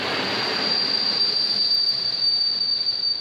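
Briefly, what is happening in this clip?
Passenger train led by a PKP Intercity EU160 Griffin electric locomotive rolling past through the station.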